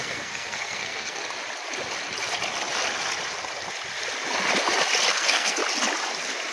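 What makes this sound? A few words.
ocean waves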